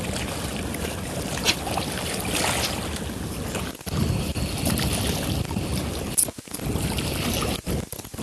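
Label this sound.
wind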